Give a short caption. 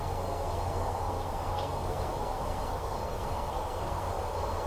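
Steady wind noise on the microphone in open desert, with several short bird calls scattered through it, some falling in pitch and some brief high chirps.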